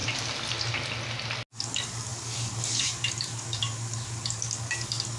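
Hot cooking oil, left from frying the fish, sizzling in a pan with a steady hiss and scattered crackles and spits. The sound cuts out for a moment about one and a half seconds in.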